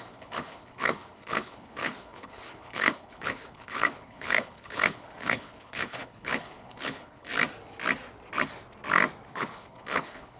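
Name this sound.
spray bottle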